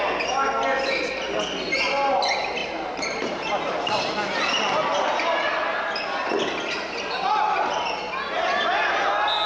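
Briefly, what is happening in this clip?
Basketball game sound in a gym: a basketball bouncing on the hardwood court amid many overlapping voices of players and spectators calling out, with echo from the hall.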